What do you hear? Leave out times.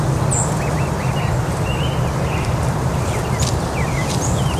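Outdoor ambience: a steady low rumble under scattered short, high chirps and chips of small birds.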